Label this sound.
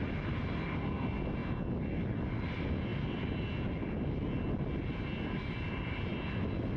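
jet engine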